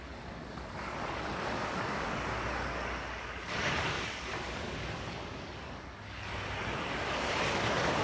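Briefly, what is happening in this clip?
Ocean surf: waves breaking and washing in, rising and falling in several slow surges.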